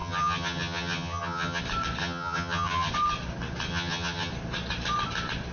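A simple tune of short, pure beeping notes hopping between a few pitches, over faint clicking and rustling as a Boston terrier chews a plush fish toy.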